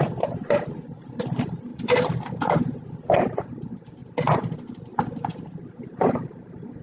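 Blue crab legs being dropped into a metal skillet of sauce, one handful after another: about ten irregular clicks and clunks of shell against the pan and the plastic tub.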